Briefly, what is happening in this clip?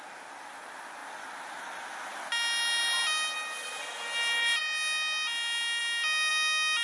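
Fire service two-tone sirens sounding in three separate bursts, each alternating between a high and a low tone and cutting off abruptly.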